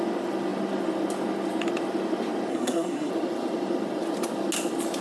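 Steady mechanical hum, like a fan or machine running in a workshop, with a few faint light clicks, the clearest near the end.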